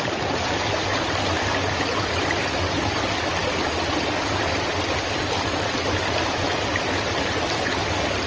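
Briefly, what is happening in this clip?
Steady rush of water pouring over a concrete weir into a pool and running among the rocks of a mountain stream.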